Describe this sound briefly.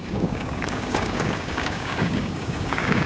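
Mountain bike descending a rough dirt trail at speed: wind rushing over the microphone, with the tyres rumbling over the dirt and the bike clattering over bumps.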